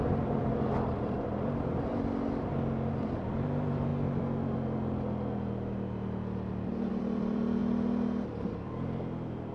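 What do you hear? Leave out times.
Aprilia Tuono 660's parallel-twin engine running under way at road speed.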